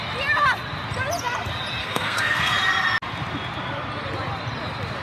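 Busy indoor volleyball hall din: voices calling out across the courts, mixed with the thuds of volleyballs being bounced and struck, with the echo of a large hall. A held tone sounds about halfway through and cuts off sharply.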